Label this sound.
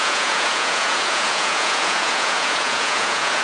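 rain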